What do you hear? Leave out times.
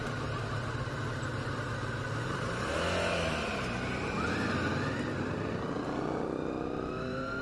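Honda VFR Interceptor V4 motorcycle engine running under way.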